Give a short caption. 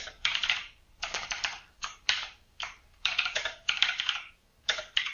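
Typing on a computer keyboard: quick bursts of keystrokes with short pauses between them.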